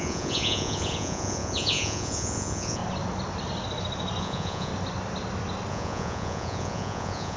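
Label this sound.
bird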